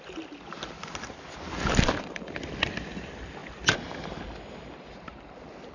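River water running steadily, with a brief louder swell of water noise about one and a half seconds in and a few sharp clicks.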